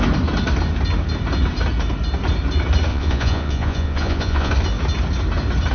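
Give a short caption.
Freight cars of a passing freight train rolling by: a steady low rumble of steel wheels on the rails, with scattered knocks and clicks from the wheels and couplings.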